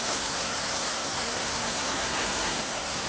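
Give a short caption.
Small waterfall on a rocky mountain stream: whitewater pouring over boulders in a loud, steady rush.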